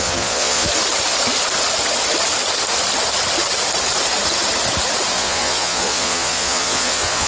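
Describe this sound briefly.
Shallow woodland stream running over mossy stones, a steady rushing and gurgling of water.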